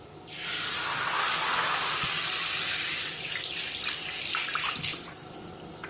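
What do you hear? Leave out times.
Water running from a tap in several bursts, switched on and off.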